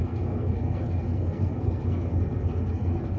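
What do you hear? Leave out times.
A cat eating from a ceramic bowl: faint chewing with a few small clicks, over a steady low hum.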